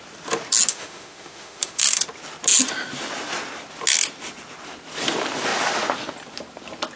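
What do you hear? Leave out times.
Small socket ratchet wrench clicking in short runs while a bolt is tightened, among several sharp metallic clicks and clinks of tools and parts on the motorcycle engine.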